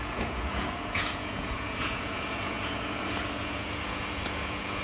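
Steady electric hum of pond equipment such as a pump, an even drone holding several low tones, with a couple of faint clicks about one and two seconds in.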